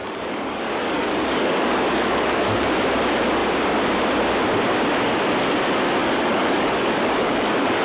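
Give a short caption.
Flex software-defined radio receiver putting out a steady hiss of static.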